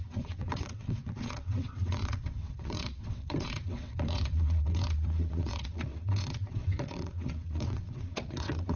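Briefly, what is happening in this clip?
Socket ratchet on an extension clicking in quick, irregular runs as 10 mm bolts are undone from a car's plastic underbody shield, with scrapes and knocks of the tool against the panel.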